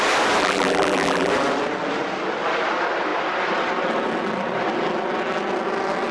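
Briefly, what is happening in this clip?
F-16 fighter's jet engine running loud and continuous through a display manoeuvre.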